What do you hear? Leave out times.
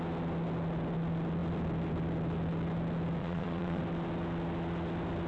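Onboard sound of a Parkzone SE5a model plane's electric motor and propeller, heard from a camera riding on the plane: a steady drone over a loud rush of air.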